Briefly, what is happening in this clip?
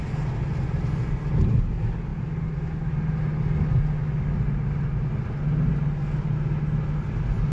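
A 2017 Ford Mustang's engine and road noise heard from inside the cabin.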